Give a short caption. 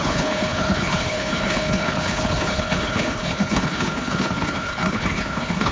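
Durango & Silverton narrow-gauge train rolling slowly past.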